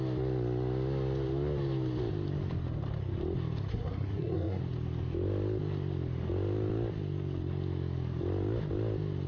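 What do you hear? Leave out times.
Race ATV engine heard from on board, revving up and falling back again and again as the rider accelerates and backs off along the trail.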